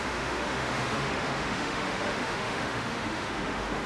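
Steady street traffic noise: a continuous wash of passing cars with a low rumble and no distinct events.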